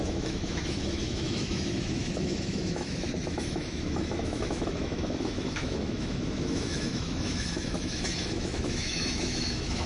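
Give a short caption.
Freight train cars rolling past with a steady heavy rumble.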